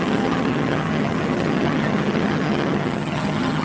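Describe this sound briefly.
Engines of several small arena stock cars running together, a loud, steady drone inside an indoor arena.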